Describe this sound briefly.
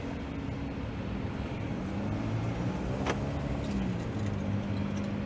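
Freight train of double-stack container cars rolling steadily past a road crossing: a continuous rumble of wheels on rail, mixed with road traffic.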